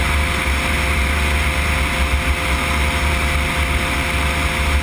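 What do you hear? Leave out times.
Cosmos weight-shift microlight trike in cruising flight: its engine and propeller run at a steady drone with no change in speed.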